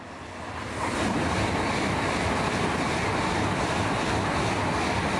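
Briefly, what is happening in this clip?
N700-series Shinkansen bullet train passing through a station at high speed without stopping.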